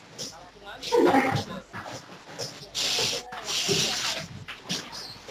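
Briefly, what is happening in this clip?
Indistinct voices and background noise coming in over a web-conference audio line.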